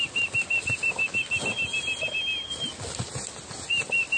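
A bird calling: a fast run of short high whistled notes, about seven a second, with a held high note alongside. It breaks off about two and a half seconds in and starts again near the end.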